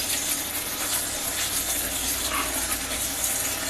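Green chili chicken curry simmering in a pan: a steady hiss with faint soft bubbling.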